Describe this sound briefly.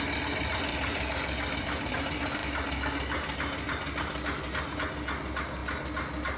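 Small single-cylinder horizontal steam engine with a flyball governor, 2.75-inch bore by 4-inch stroke, running steadily under steam.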